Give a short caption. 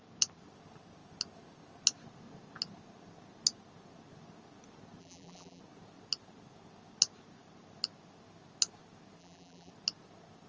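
Computer mouse button clicks.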